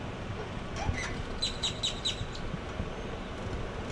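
A bird calling: four quick, high-pitched chirps about one and a half seconds in, roughly four a second, over steady outdoor background noise.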